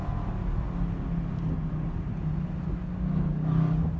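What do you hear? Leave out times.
Mercedes C63 AMG Black Series 6.2-litre V8 accelerating hard several times, heard from inside a car following it, over a steady low engine drone.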